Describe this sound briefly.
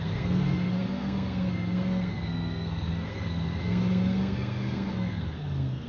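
Mercedes-Benz OF-1519 BlueTec 5 bus's front-mounted diesel engine heard from inside the cabin, pulling and easing off with its pitch stepping up and down as the driver works the throttle and gears, with a high whine that rises and falls along with it.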